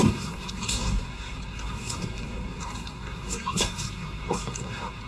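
Water dripping and splashing back into the lake as a wet collapsible fish-trap net is hauled up over the side of a small boat, in many small irregular drips with a louder splash just after the start.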